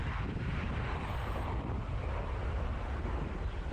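Jet noise from a Boeing 737-800's CFM56 engines at takeoff thrust, a steady roar as the airliner lifts off and climbs away, with wind on the microphone.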